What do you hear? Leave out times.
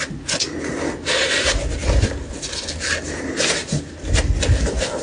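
Flat shoelaces rustling and scraping as they are pulled and tied on a sneaker.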